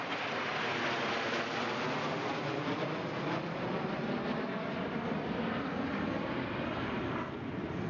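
Propeller aeroplane engine droning steadily, easing off slightly about seven and a half seconds in.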